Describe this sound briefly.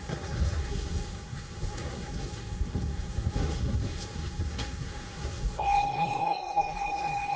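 Wind and water noise on an open boat deck over a low steady hum.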